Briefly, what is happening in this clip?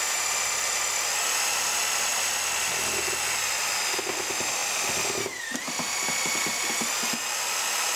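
A variable-speed hammer drill spins a mixing impeller through thick clay slip in a plastic bucket, blunging it smooth.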